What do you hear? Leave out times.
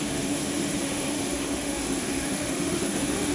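KC-130J Super Hercules turboprop engines running with propellers turning, a steady multi-tone hum.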